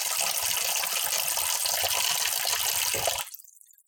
Sound effects > Objects / House appliances
tap-water-running
Continuous flow of water from a faucet. Recorded with Zoom H6 and SGH-6 Shotgun mic capsule.